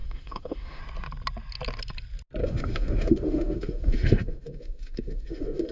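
Water sloshing and gurgling close to the microphone, with a low rumble and scattered small clicks. The sound breaks off abruptly about two seconds in and comes back fuller and more churning.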